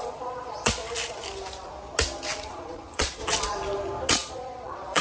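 Machete chopping into the husk of a fresh green coconut: five sharp strikes, about one a second.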